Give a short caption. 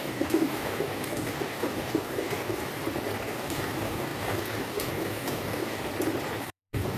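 Steady rain falling on tree leaves, an even hiss with many single drops heard on top.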